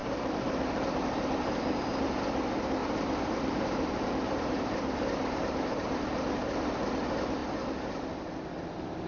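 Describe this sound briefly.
Freight train of open wagons rolling past on the rails: a steady, loud rumble of wheels and bogies.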